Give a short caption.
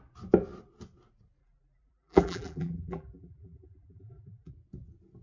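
Chef's knife cutting a raw Hokkaido pumpkin on a wooden cutting board: crunchy strokes through the firm, unpeeled flesh, each ending in a sharp knock of the blade on the board.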